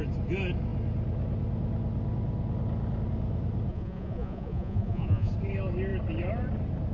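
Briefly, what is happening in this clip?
Semi-truck diesel engine running at low speed, heard from inside the cab as a steady low drone.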